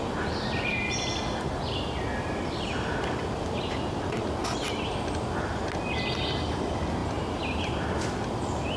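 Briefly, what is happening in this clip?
Several songbirds singing short, repeated phrases on and off over a steady background hiss.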